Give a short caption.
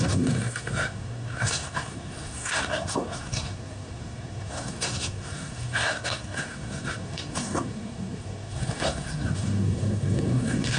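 Fingers plucking the foam off a kitchen sponge's green scouring pad: quiet, irregular tearing and crunching of foam, in short uneven rips.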